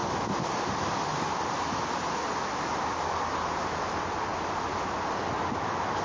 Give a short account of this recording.
Sounds of passing traffic from footpath inside roundabout at junction 29 of the M1 motorway